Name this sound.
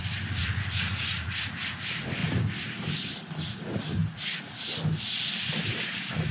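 hose spray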